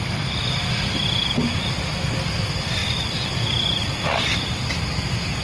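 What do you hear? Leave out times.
Outdoor ambience.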